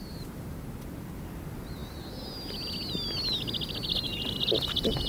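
Snowy owl owlets giving thin, high begging calls: a few short falling whistles, then from about two seconds in a fast rasping chatter with overlapping falling whistles that grows slightly louder.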